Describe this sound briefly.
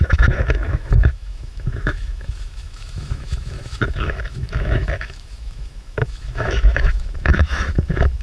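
Footsteps and brush rustling as a hiker pushes through overgrown trail vegetation, in irregular crunching bursts over a low rumble of wind and handling noise on the microphone.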